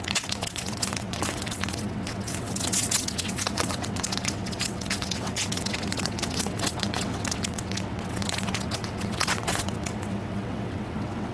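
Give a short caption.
Foil wrapper of a Pokémon Diamond & Pearl Great Encounters booster pack crinkling and tearing as it is ripped open by hand.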